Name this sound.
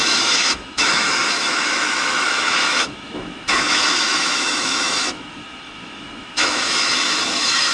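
sandblaster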